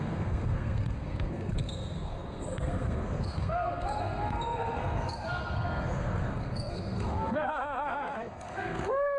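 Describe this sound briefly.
Basketball game sounds on a hardwood gym floor: the ball bouncing, sneakers squeaking and indistinct player voices throughout.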